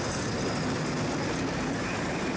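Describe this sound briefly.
A tram running along street tracks.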